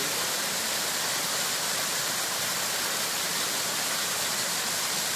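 Small waterfall cascading down a rock face: a steady, even rush of falling water.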